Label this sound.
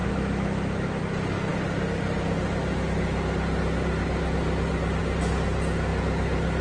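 machine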